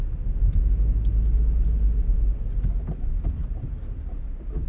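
Low rumble of a vehicle's engine and road noise as it rolls slowly along the curb, easing off about three seconds in as it slows, with a few faint clicks near the end.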